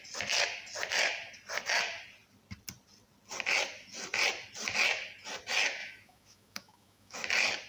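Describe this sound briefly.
Kitchen knife cutting through a tomato held in the hand, in short rasping slicing strokes that come in bunches of three or four with brief pauses.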